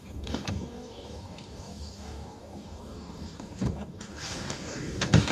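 Engine of a 1995 Ford F250 flatbed pickup running and revving while it spins donuts: a low rumble, with a pitch that rises from about a half to two and a half seconds in. A few knocks near the end.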